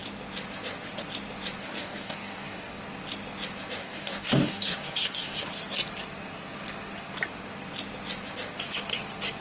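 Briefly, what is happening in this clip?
Kitchen knife cutting and scraping through an anglerfish's skin and fin, a run of small clicks and scrapes.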